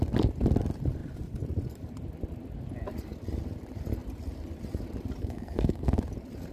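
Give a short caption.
Low rumble with irregular knocks and clicks: movement and handling noise on a phone microphone carried along a paved path.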